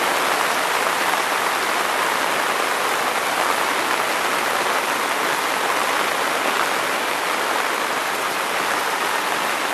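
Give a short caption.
Rain falling steadily while muddy floodwater rushes down a concrete footpath: a loud, even, unbroken rush of water.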